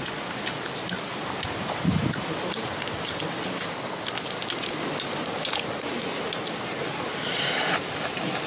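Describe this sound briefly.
Large cooked shrimp being eaten by hand: irregular sharp cracks and crunches as the shells are broken apart and peeled, with chewing and mouth sounds.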